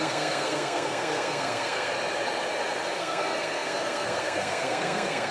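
Steady whirring hiss from a radio-controlled model heavy-haul truck and low-loader trailer driving on a track, with a faint low hum that wavers; it begins to fade out near the end.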